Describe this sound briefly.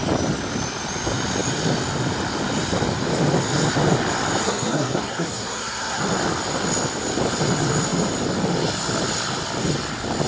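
Turboprop aircraft engines: a steady propeller drone with a high turbine whine.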